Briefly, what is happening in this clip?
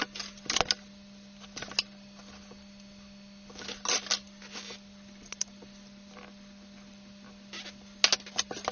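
Drawing instruments (a wooden ruler, a plastic set square and a marker) being set down, shifted and tapped on a drawing board, giving irregular sharp knocks and clicks, sometimes several in quick succession, over a steady low hum.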